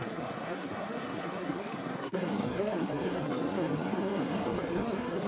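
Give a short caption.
Steady rush of fast-flowing river water.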